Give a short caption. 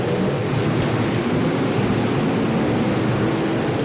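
Several demolition derby cars' engines running and revving at once, a dense, continuous wash of engine noise with engine notes rising and falling.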